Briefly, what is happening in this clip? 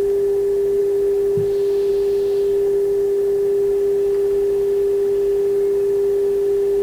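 A faint, steady 400 Hz sine test tone from a Kenwood KR-5030 stereo receiver. The receiver is demodulating an amplitude-modulated test signal at 1400 kHz during AM alignment, and the clean, unwavering tone shows the station is tuned in and peaked.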